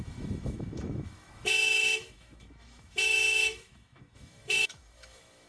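A car horn honks three times: two half-second honks about a second and a half apart, then a short one. It is the Hyundai Genesis Coupe's alarm sounding as the car gets power, which the owner blames for draining the battery. A low rumbling noise comes before the honks.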